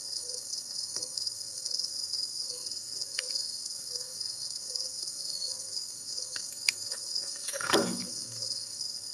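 Night chorus of crickets and other insects: a steady high chirring with a fast pulsing trill. Under it a low note repeats about twice a second, a few sharp clicks sound, and about seven and a half seconds in there is one loud swish that falls in pitch.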